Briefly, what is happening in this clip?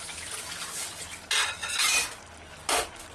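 Scattered clinks and clatters of kitchen utensils and dishes, about a dozen sharp knocks spread out.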